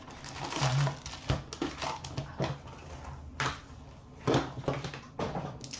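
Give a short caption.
Handling noise from a box of hockey card packs being opened: irregular rustling of cardboard and pack wrappers, with short crackles and taps as packs are set on a glass counter.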